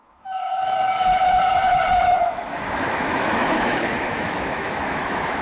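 A train horn sounds one long steady note for about two seconds. Then comes the steady noise of a train running past along the rails.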